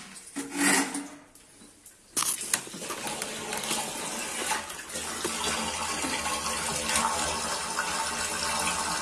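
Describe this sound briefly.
Water gushing out of a Samsung washing machine's drain hose into a floor drain, with a low hum underneath.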